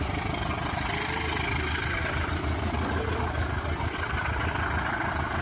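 Diesel commuter train's engine running as a low, steady rumble in the distance as the train pulls away from the station.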